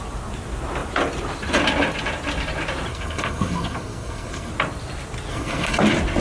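Footsteps on dirt and scattered light knocks as a person walks carrying a metal basin, with one louder knock near the end.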